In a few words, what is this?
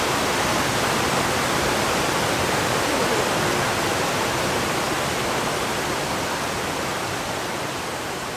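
river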